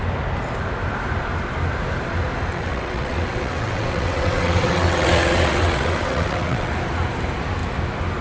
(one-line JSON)
{"title": "De Ruijterkade, Amsterdam, Nederland - Wasted Sound Central Station", "date": "2019-12-04 13:05:00", "description": "Wasted Time\n‘‘Wasted time also changes the concept of wasted as a negative thing. In a creative process it is wasting time that clears the mind or sharpens the mind so creation is possible. ....... But for any kind of occupation it is necessary to alternate working or using time with not working or un-using time.’’", "latitude": "52.38", "longitude": "4.90", "altitude": "1", "timezone": "Europe/Amsterdam"}